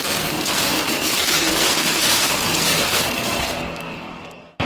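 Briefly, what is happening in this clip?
Steady outdoor rushing noise, broken by abrupt edits, with a faint steady high whine running through most of it.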